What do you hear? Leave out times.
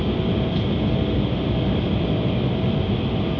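Steady cabin noise of a jet airliner in flight on approach: engine and airflow rumble with a faint steady whine.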